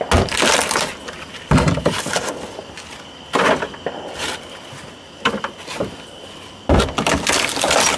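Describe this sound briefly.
Rotten wooden floor in a fiberglass boat hull being broken up and torn out.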